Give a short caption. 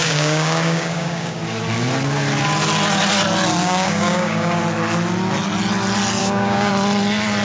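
Several four-cylinder junker cars racing on a muddy dirt track, their engines revving hard and rising and falling in pitch as they accelerate and back off.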